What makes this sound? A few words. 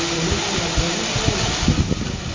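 fountain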